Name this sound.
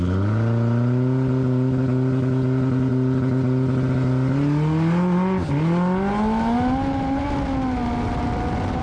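car engine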